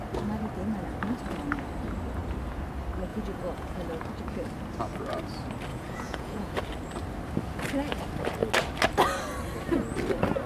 Hase, Kamakura-shi, Kanagawa-ken, Japonia - Kamakura view
Recorded at a viewing spot at Hasedera. You can hear tourists, nearby sea, ad a local train, running below. Recorded with Zoom H2n.
Kanagawa-ken, Japan